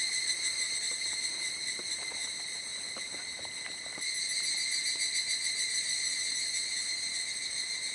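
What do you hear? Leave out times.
Insects singing in a steady, unbroken high-pitched drone.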